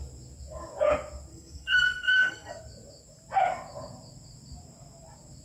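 A dog barks a few times over a steady, high-pitched insect chirring.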